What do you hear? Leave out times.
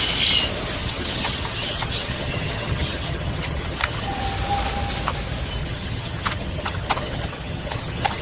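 Tropical forest ambience.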